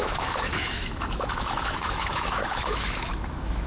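River water splashing and trickling, a busy wet sound with small clicks, that stops about three seconds in.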